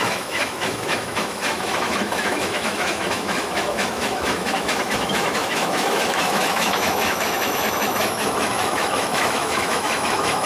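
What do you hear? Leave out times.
Small narrow-gauge saddle-tank steam locomotive running along the line, heard from right behind its cab: a fast, steady rhythm of exhaust beats and wheel clicks with steam hissing.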